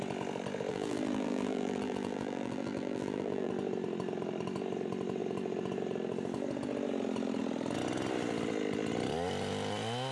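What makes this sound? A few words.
chainsaw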